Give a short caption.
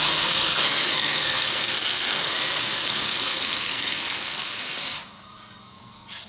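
Brushless electric motor spinning a three-speed model-car gearbox and the raised wheels in first gear, a steady electric whir.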